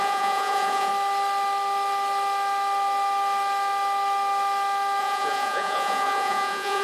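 Home-built CNC wood router running with a steady high whine, with the axis drives sweeping up and down in pitch as the gantry makes rapid moves, once about half a second in and again near the end.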